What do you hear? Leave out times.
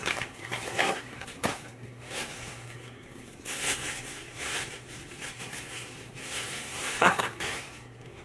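Plastic packaging crinkling and rustling in irregular bursts as boxing gloves are handled and pulled out of a clear zippered vinyl bag and their plastic wrapping.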